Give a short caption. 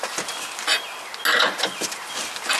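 Ratchet wrench clicking in short, irregular bursts as it cranks a ball joint press screw, pushing a new upper ball joint into the control arm.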